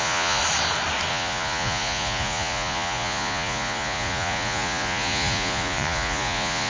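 Steady rushing noise of wind buffeting the microphone while skiing downhill, with skis sliding over snow.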